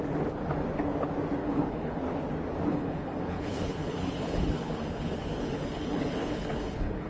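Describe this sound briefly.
Mountain bike rolling along a dirt trail: a steady rumble of tyres with a low hum and wind on the microphone.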